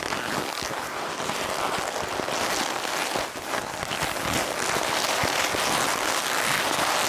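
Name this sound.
leather jacket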